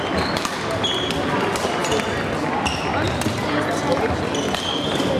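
Busy badminton hall: many voices chattering in the background, with short shoe squeaks on the wooden court floor and racket strikes on shuttlecocks from the courts.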